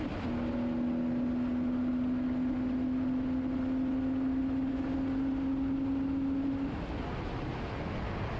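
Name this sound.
race car engine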